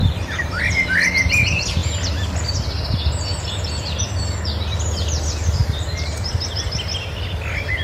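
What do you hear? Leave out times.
Small birds chirping and singing in short, repeated phrases over a steady low rumble.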